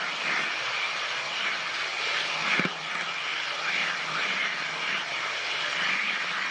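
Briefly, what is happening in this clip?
N-gauge model train running on its track, heard close up from the moving train: a steady whirring hiss of the motor and wheels on rail, with irregular sharp clicks as the wheels cross rail joints.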